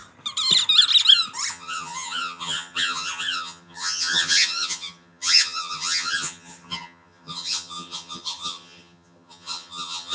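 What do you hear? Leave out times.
Squeaky plush dog toy squeaking over and over in short, wavering runs as a Scottish Terrier puppy bites and tugs at it.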